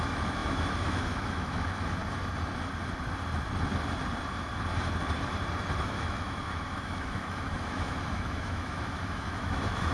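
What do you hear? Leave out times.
Motorcycle under way.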